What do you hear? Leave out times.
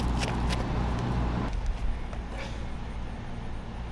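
Steady low rumble of outdoor traffic.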